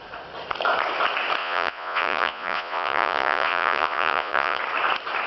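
Audience applauding, starting about half a second in and dying away just before the end.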